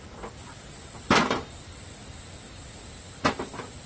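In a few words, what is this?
knocks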